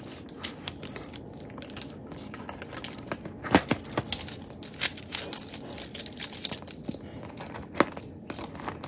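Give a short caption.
A clear plastic zip pencil case and the scissors and pens inside it being handled: scattered taps, clicks and crinkles of plastic.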